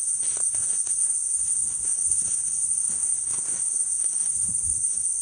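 A steady, high-pitched insect chorus, unbroken throughout, with faint scattered ticks and low thumps beneath it.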